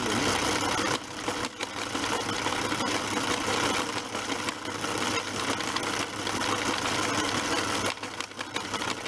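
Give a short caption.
Small electric motors and gearing of a scale-model rock crushing plant and conveyor running steadily, a continuous mechanical whirring rattle.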